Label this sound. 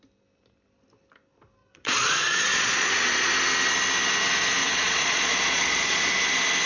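citrus juicer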